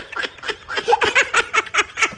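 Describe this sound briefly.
People laughing and giggling in quick, high-pitched pulses.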